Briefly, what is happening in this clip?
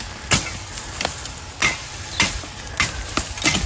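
A sharp machete chopping through woody cassava stalks.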